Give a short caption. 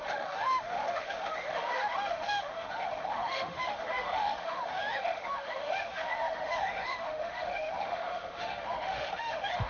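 A large flock of swans calling all at once: a dense, unbroken chorus of overlapping honking calls.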